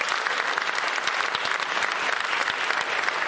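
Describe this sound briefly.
Large audience applauding steadily, a dense, even clapping.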